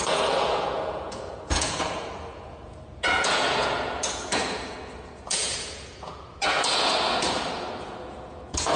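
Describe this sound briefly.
Clamp latches on the door of a CCC BK2000 tent washer being flipped open one after another.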